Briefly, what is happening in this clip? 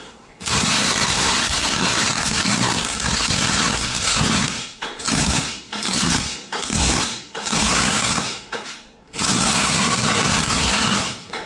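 Wire-feed welder arc crackling and sizzling as beads are run on a long steel beam.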